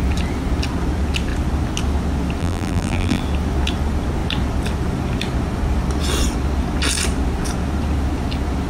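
Close-miked eating of curry instant noodles: wet chewing with many small mouth and utensil clicks. About two-thirds of the way through, noodles are slurped up in two short sucks.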